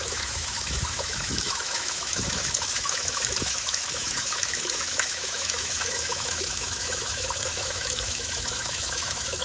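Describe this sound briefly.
Steady hiss of running or spraying water.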